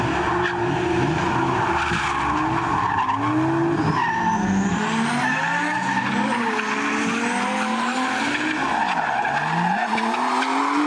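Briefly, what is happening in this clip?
Two drift cars sliding in tandem. Their engines rev up and down against each other with constantly shifting pitch, over the continuous hiss and squeal of spinning, sliding tyres.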